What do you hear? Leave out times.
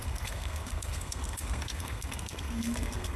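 Kitten lapping milk from a spoon, its tongue making quick, irregular small clicks, quiet throughout.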